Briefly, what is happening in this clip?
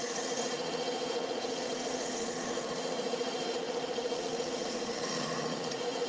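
Wood lathe running with a steady motor hum while a turning tool cuts the spinning cherry blank.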